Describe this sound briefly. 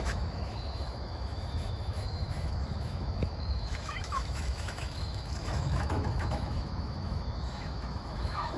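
Cat scampering through grass and dry leaves, light rustling with scattered small clicks, over a steady high insect drone.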